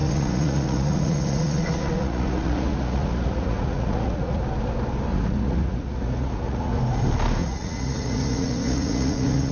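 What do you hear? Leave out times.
Turbocharged Mazda MX-5 engine heard from inside the open cockpit under hard acceleration. Its note climbs steadily through each gear.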